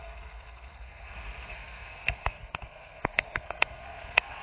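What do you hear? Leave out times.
Wind rushing over a helmet camera's microphone during a parachute descent under canopy: a steady, surging rush with frequent crackles and pops.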